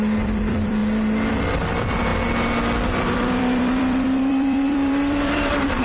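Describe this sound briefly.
Singer Chamois race car's rear-mounted all-aluminium four-cylinder engine running hard, heard loud from inside the cabin. Its pitch climbs steadily and drops sharply a few times as the car goes through the lap.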